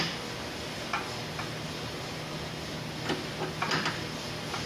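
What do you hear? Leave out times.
Scattered metallic clicks and taps at uneven intervals.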